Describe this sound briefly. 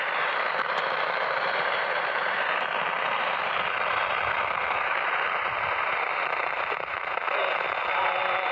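Transistor radio's loudspeaker giving out a loud, steady hiss of static, with faint snatches of a broadcast voice showing through now and then.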